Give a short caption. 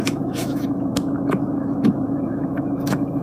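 Steady low hum of the running car heard inside the cabin, with scattered light clicks and rubs from the phone being handled as it is moved.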